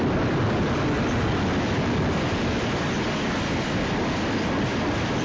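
Union Pacific double-stack container train rolling past at close range: a loud, steady rush and rumble of wheels on rail.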